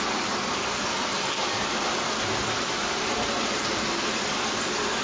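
Indoor swimming pool hall ambience: a steady, even rushing noise, with no distinct knocks or voices.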